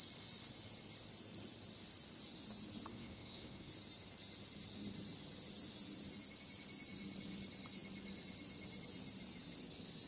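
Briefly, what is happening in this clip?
A steady, high-pitched chorus of cicadas.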